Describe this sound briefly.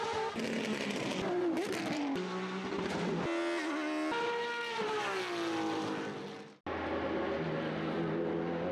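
Jaguar XJR-8 and XJR-9 Group C race cars' 7-litre naturally aspirated V12 engines, heard in a series of edited clips: revving hard, the pitch climbing and dropping again and again through gear changes, with sudden cuts between clips.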